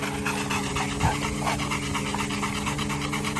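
Rottweilers panting with their tongues out, quick and even.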